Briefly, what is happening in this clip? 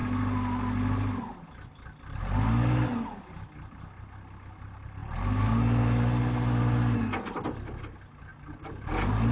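Case 480C backhoe loader's engine idling, with a few sharp clanks.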